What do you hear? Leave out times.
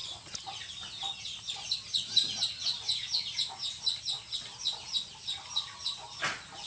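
Chickens calling.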